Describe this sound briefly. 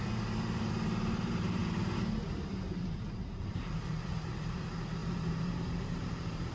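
Bus driving at speed: a steady low road rumble, with the engine note rising and falling several times.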